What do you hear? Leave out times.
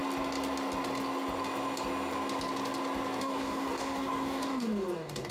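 Electric popcorn machine's motor running with a steady hum and scattered clicks.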